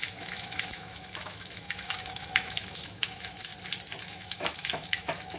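Curry leaves and dried red chillies sizzling and crackling in hot oil in a small pan as a tempering (phoron) is fried, and stirred with a spatula. The crackling is steady, with frequent small pops.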